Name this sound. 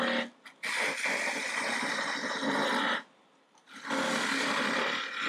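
wood lathe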